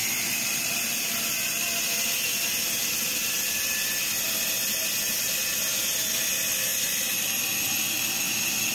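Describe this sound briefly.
Large vertical band saw running and ripping a log lengthwise: a loud, steady machine noise with a high whine from the blade. The level dips slightly and the tone changes late on.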